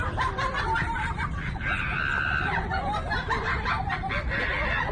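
Voices laughing and giggling, with a short high-pitched shriek held for under a second about two seconds in.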